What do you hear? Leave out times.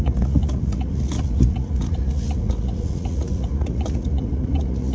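Car on the move: a steady low rumble of engine and road noise, with scattered small clicks and rattles.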